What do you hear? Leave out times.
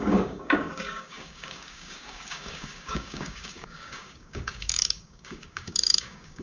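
Hand tools and bolts clinking and clicking in irregular bursts as bolts are worked loose around an ATV's engine and frame, with some ratchet-like clicking.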